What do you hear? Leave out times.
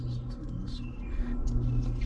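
Small birds chirping in short calls over a steady low hum.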